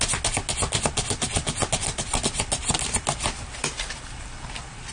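Tarot deck being shuffled by hand: a quick run of crisp card clicks that thins out and stops about four seconds in.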